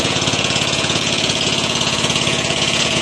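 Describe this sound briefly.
Engine-driven water pump running steadily and loudly as it pumps a fish pond nearly dry.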